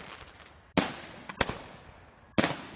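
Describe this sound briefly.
Fireworks display.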